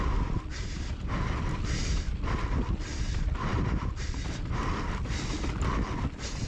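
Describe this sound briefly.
Mountain bike ridden fast down a rough, loose dirt trail.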